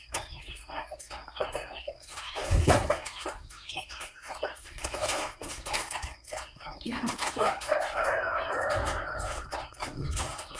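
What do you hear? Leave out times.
Caged puter doves (collared doves) cooing.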